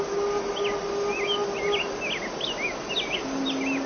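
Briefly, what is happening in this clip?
Forest stream rushing over rocks in a steady wash.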